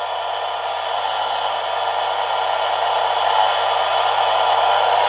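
Manson miniature lathe running: its open electric motor and cooling fan drive the belt, step pulley and gearbox in a steady, slightly noisy whir that grows a little louder, with the lead screw moving the carriage under power feed.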